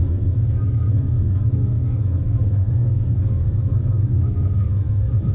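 Inside the cabin of a Volkswagen Polo VI 1.0 TSI, a three-cylinder turbo petrol, accelerating in fourth gear at about 165–170 km/h. The engine and road noise make a steady, loud low drone.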